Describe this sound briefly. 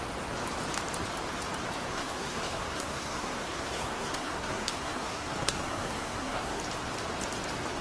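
Steady rain: an even hiss with many small, sharp drop ticks scattered throughout.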